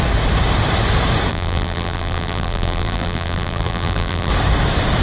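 Large jet fountain's tall water column falling and splashing into its basin: a steady, loud rushing hiss with a low rumble underneath.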